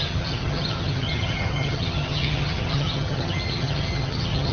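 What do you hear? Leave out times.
Rural village ambience: a steady low rumble under many birds chirping and calling, with a dense high chatter.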